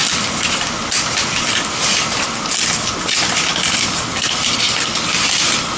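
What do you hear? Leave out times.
Paper crinkling and rustling in irregular little crackles as a small wrapped package is unwrapped by hand.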